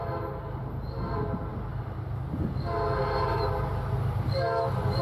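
Nathan P5A five-chime air horn on an approaching Norfolk Southern SD70ACe locomotive played in a horn show. A faint short note comes about a second in, then a long blast, a short blast and another blast starting near the end. Under it runs the steady rumble of the oncoming train.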